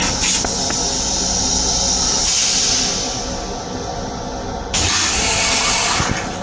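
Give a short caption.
Toilet in a Metro-North M7 railcar flushing.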